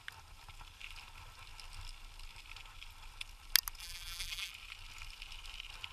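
Dog scooter rolling along a trail, pulled by two dogs: a steady low rumble from the wheels with a gritty hiss over it, and one sharp click about four seconds in.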